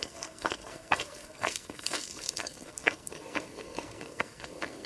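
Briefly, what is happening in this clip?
Close-miked chewing of pork curry and rice eaten by hand.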